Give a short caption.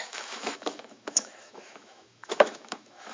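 Handling noise: irregular rustling, clicks and knocks as plastic dolls are moved about a toy car close to the microphone.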